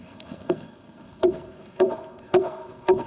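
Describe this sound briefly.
Heavy blows pounding a black ash log, striking it to loosen its growth rings into splints for pack basket weavers.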